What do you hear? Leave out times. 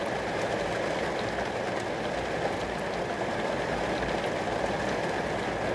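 Steady rain falling onto glass, an even, unbroken hiss.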